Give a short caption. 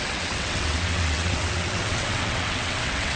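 Wet city street ambience: a steady hiss of traffic and tyres on wet asphalt.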